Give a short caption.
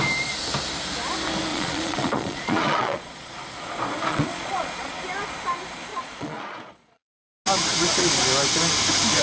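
Steam hissing steadily from a GWR Manor class 4-6-0 steam locomotive.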